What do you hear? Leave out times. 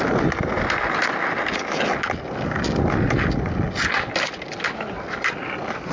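Skateboard wheels rolling over rough pavement, with many sharp clacks and knocks of the board striking the ground as the riders kick and flip it.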